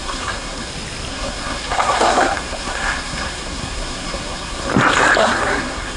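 Water splashing as a landing net is pushed through shallow lake water and a hooked fish thrashes at the surface beside it: a few splashes about one and a half seconds in, and a louder burst of splashing about four and a half seconds in.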